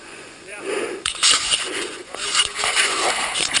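Boots stepping down through deep, soft snow, each step a soft crunch, with a few sharp clicks scattered through the middle of the sound.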